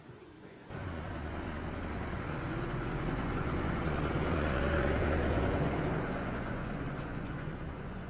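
Engine of a tourist road train running, cutting in about half a second in, growing louder to a peak in the middle and then fading as it passes.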